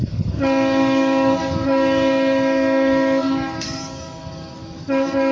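Locomotive air horn sounding a chord of several notes, blown for the road crossing. There is one long blast with a slight break in the middle, then it fades, and a new long blast starts near the end. A low rumble of the train runs underneath.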